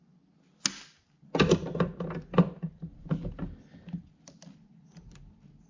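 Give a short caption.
Metal clinks and knocks as a pulley and nut are handled on a mower deck spindle and a cordless ratchet is fitted to the nut. The clicks come irregularly.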